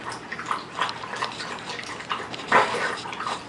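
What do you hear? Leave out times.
Miniature Pinscher lapping water from a stainless steel bowl.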